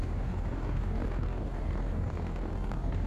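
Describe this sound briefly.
York Affinity Series 3S 3.5-ton central air-conditioner condensing unit running steadily: the condenser fan's rush of air over a steady low hum. It is heard very close, with the camera resting on the fan grille.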